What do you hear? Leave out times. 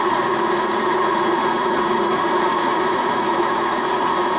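A homemade metal lathe running, its three-jaw chuck spinning a steel bolt.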